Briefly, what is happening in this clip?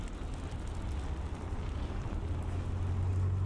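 Street noise in steady rain: a constant hiss of rain and wet-road noise.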